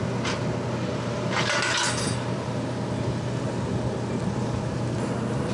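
Steady low engine hum of airport apron machinery, with a short burst of metallic clinking and rattling about two seconds in.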